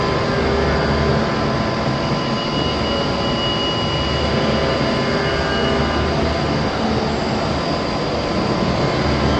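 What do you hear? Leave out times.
Steady background hum and hiss of a large hall.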